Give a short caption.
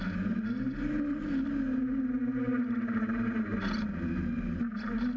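DJI F550 hexacopter's six electric motors and propellers, heard from the camera on board.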